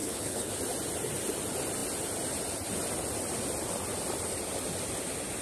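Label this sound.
stream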